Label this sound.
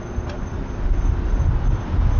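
tram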